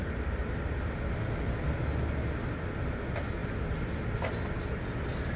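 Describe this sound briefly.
Street traffic noise.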